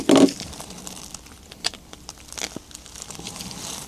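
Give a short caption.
Gloved hands handling small 3D-printed plastic puzzle pieces and a glue bottle: scattered light ticks and rustling.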